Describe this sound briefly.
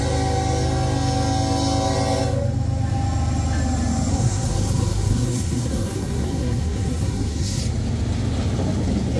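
Amtrak train's horn sounding a chord of several tones.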